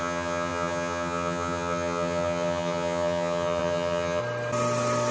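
Lathe's electric motor running with a faint, steady hum, a little louder from about four and a half seconds in.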